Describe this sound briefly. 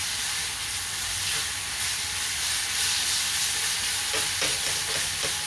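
Grated apple and melting jaggery sizzling in ghee in a nonstick kadai while a silicone spatula stirs and scrapes through the mixture.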